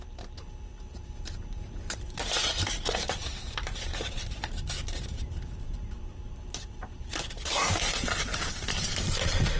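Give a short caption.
A paper US dollar bill being folded and creased by hand: crisp crackling and crinkling of the banknote as fingers work and press the folds. It comes in bouts.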